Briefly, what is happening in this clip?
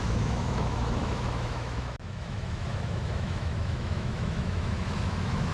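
Four-wheel-drive engines pushing through a flooded creek crossing over the steady rush of fast-flowing water.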